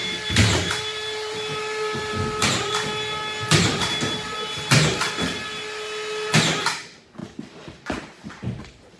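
Collated drywall screw gun running steadily with a motor whine, giving a sharp clack each time a screw is driven into the ceiling drywall, about six times. The motor stops about six and a half seconds in, followed by a few lighter knocks.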